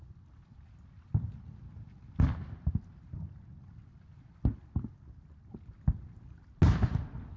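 Aerial firework shells bursting in a series of about eight bangs, irregularly spaced. The loudest comes about seven seconds in and trails off with a long fading tail. A low steady rumble runs between the bangs.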